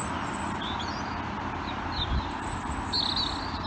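Small birds chirping in short, high calls, a few times, over a steady low rumble of wind on the microphone, with one brief gust-like thump about two seconds in.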